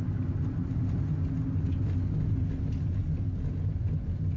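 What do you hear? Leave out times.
Car driving along a road: a steady, low-pitched run of engine and tyre noise with no clear changes.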